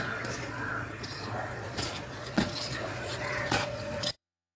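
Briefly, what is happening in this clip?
A curved chopping knife striking into a green tender coconut's husk.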